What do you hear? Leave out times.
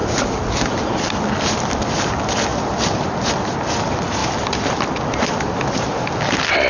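Scattered light taps and clicks at irregular spacing.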